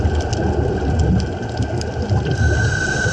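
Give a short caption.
Underwater sound of a scuba diver's breathing: a steady low rumble of water.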